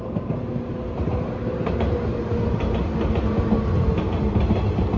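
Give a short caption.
A JR 115 series electric train passes close by. Its wheels clatter over rail joints in quick clicks while the motor and gear hum drops slightly in pitch.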